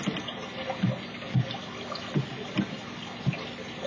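Soft, irregular taps of a cardboard toilet-paper roll being dabbed into wet paint on a plate and pressed onto paper, about seven in all, some coming in quick pairs.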